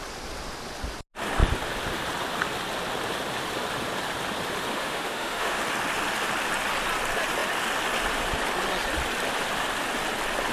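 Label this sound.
stream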